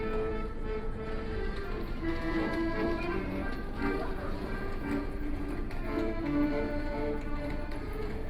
Chiang Kai-Shek Memorial Hall Station, Taipei - MRT Station
Accordion artists, Sony PCM D50 + Soundman OKM II